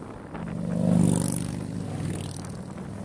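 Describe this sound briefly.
A line of motorcycles, mostly large cruisers and touring bikes with a trike among them, passing close by one after another, each engine swelling and fading as it goes past.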